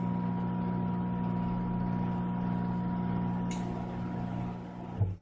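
Washing machine drive motor, its belt removed, running unloaded with a steady hum, with a light click near three and a half seconds in. The hum stops about five seconds in, as the wash timer pauses the motor before reversing its direction.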